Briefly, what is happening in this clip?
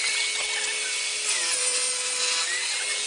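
Homemade table saw cutting a large wooden sheet, the motor's pitch sagging and recovering over and over as the blade takes the load.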